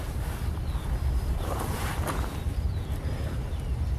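Wind rumbling on the microphone, with a few short bird chirps and a single brief click about two seconds in.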